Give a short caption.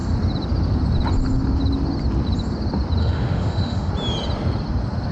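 An insect chirping steadily in short pulse groups that repeat at an even rhythm, over a low outdoor rumble, with a few faint higher bird chirps.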